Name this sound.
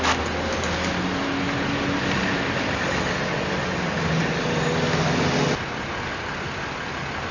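vehicle engine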